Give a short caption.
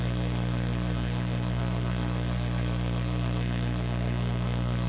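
Steady electrical hum with a stack of overtones, unchanging in pitch and loudness.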